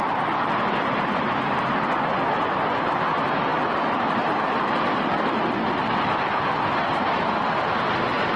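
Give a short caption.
RS-25 liquid-hydrogen/liquid-oxygen rocket engine in a hot-fire test, running at steady thrust: a loud, even, rushing noise that holds level without a break.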